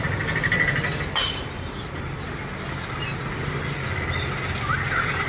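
Pet-shop ambience: a steady low hum with faint bird chirps, and one sharp click about a second in.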